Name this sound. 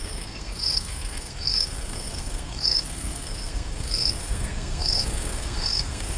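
insect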